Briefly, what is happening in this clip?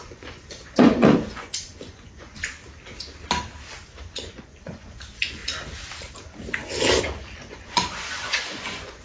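Two people eating glass-noodle japchae: noodles slurped and chewed, with chopsticks and spoons clicking against ceramic bowls.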